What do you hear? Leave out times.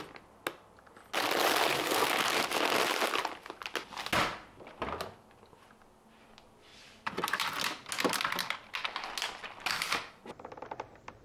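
Kitchen items handled close up: a run of sharp clicks and knocks from a fridge's plastic drawer, containers and lids being set down.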